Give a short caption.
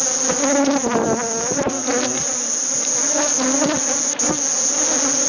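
Honeybee colony buzzing around an open hive: a dense, wavering hum of many wingbeats at a steady level. A few sharp clicks from the wooden frames being worked with a metal hive tool.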